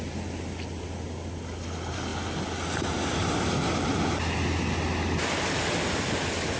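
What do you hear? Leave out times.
Ocean surf washing onto a sandy beach, a steady rushing with a low wind rumble, changing abruptly in level and tone a few times.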